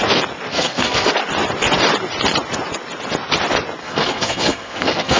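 Footsteps crunching, about two steps a second, somewhat uneven.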